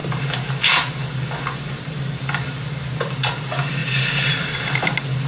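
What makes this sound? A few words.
hum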